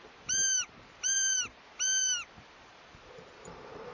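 Three short, high-pitched calls, evenly spaced about two-thirds of a second apart, each rising, holding and falling in pitch.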